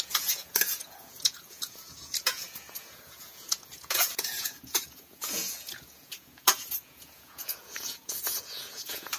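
A metal spoon clinking and scraping against a steel plate of rice, in short, irregular clicks, with a person chewing.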